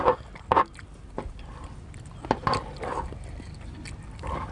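Close-up eating sounds: chewing and smacking mouthfuls of green papaya salad and egg omelette, with a metal spoon scooping and clicking against a metal tray. Short, irregular clicks and mouth sounds with gaps between them.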